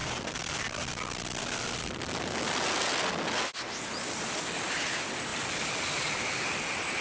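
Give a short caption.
Small jump plane's engine and propeller droning, with loud wind rushing through the open door onto the microphone. In the later part the steady engine tone fades out under a louder rush of wind, and there are two brief breaks in the sound.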